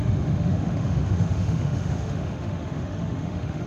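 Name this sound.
air dryer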